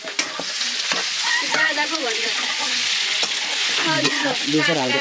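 Pork frying and sizzling in an iron wok while being stirred with a spatula. Voices are heard over it now and then.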